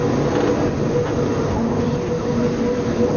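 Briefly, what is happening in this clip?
Cogwheel railcar running on a steep rack railway: a steady whine over the continuous rumble of the wheels on the track.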